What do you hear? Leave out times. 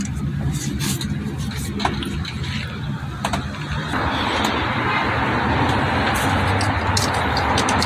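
Scattered light clicks and clatter of plastic ignition coils and their connectors being handled and pressed into place over a low rumble.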